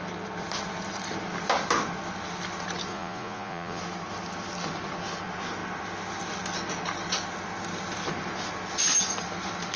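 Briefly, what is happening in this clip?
Raw spiced mince being mixed and kneaded by a gloved hand in a bowl: soft squelching and small clicks, with a few sharp knocks against the bowl, over a steady background hum.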